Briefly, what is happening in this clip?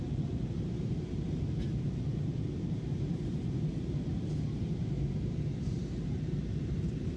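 Steady airliner cabin noise, the engines and the rush of air on the fuselage heard from a window seat as the plane descends to land. It is a constant low rumble with a low hum inside it, unchanging throughout.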